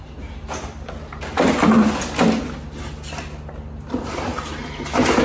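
Plastic packaging crinkling and rustling in the hands, around vacuum-sealed frozen steaks. It comes in two spells, about one and a half seconds in and again near the end.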